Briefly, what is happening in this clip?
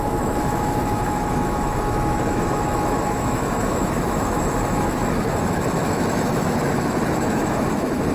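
Helicopter running on the ground: a steady, loud mix of fast rotor-blade chop and a high, steady engine whine.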